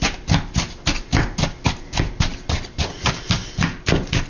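Spoon stirring partly frozen peach slices in a plastic tub, knocking and scraping against the container in a steady rhythm of about four strokes a second.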